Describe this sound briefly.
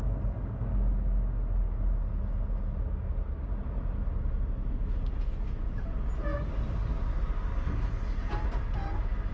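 Semi-truck's diesel engine running with a steady low rumble, heard from inside the cab as the truck creeps forward.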